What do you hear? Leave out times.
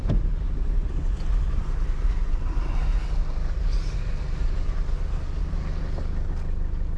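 Pickup truck engine running low and steady, heard from inside the cab as it creeps across a wet yard towing a heavily loaded trailer.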